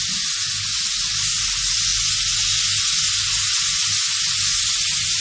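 Tomato slices sizzling in a hot stovetop grill pan over a gas burner, a steady hiss with a low hum underneath.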